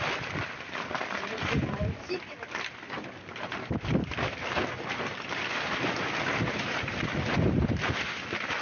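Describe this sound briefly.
Rain and wind: a steady hiss of rain.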